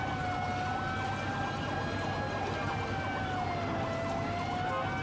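A long, unbroken horn blast whose pitch wavers slightly up and down, over a steady rumble of idling engines and traffic.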